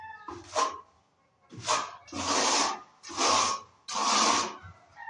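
Steel plastering trowel scraping across a wall as stucco is spread and smoothed, in about five rasping strokes of roughly half a second each.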